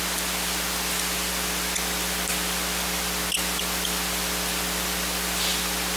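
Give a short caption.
Steady background hiss with a low electrical hum.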